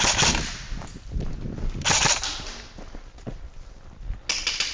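Airsoft replica guns firing in short bursts of sharp snapping shots: about four in quick succession at the start, two or three more about two seconds later, and a final pair near the end.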